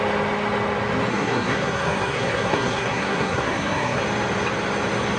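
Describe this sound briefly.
Table-mounted router switched on and running steadily at full speed, a constant motor whine with no wood being fed yet.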